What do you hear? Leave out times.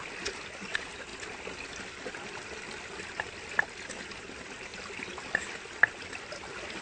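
Steady flow of running water from a small stream, with sharp clicks scattered irregularly through it.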